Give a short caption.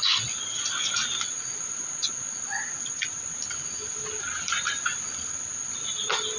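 Steady high-pitched chorus of insects droning in forest undergrowth, with a few short faint clicks.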